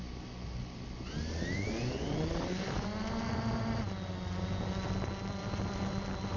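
DJI Phantom 2 quadcopter's four motors and propellers spinning up for takeoff, heard through the GoPro camera mounted on it: a loud whine rising in pitch from about a second in, then settling into a steady buzzing hum as it climbs.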